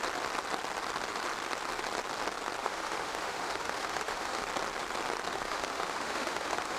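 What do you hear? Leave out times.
Steady rain falling, an even, unbroken hiss that does not let up or change.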